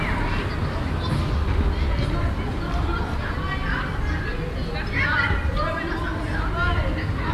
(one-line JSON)
{"title": "Ostviertel, Essen, Deutschland - essen, frida levy school yard", "date": "2014-04-09 10:30:00", "description": "At the school yard of the Frida-Levy school. The sound of the schoool bell and the voices of the pupils entering the school yard.\nAn der Frida Levy Gesamtschule. Der Klang der Pausenglocke und die Stimmen von Schulkindern auf dem Schulhof.\nProjekt - Stadtklang//: Hörorte - topographic field recordings and social ambiences", "latitude": "51.46", "longitude": "7.02", "altitude": "80", "timezone": "Europe/Berlin"}